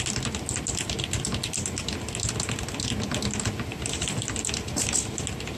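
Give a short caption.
Typing on an Akon Real DX mechanical keyboard in an aluminium case, fitted with lubricated RGB Cherry MX Black linear switches and tuned stabilizers: a continuous, uneven stream of keystrokes.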